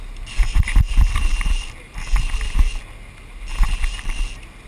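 Conventional fishing reel being cranked in four surges of about a second each, with short pauses between, while an angler fights a hooked yellowfin tuna. A couple of low thumps come about half a second in.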